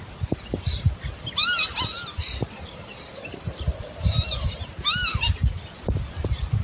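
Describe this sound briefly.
Northern lapwing calling over and over.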